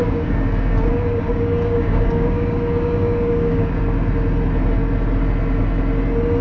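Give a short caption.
Valtra 154e tractor's diesel engine running steadily, heard from inside the cab, with a steady whine held over the engine's low rumble.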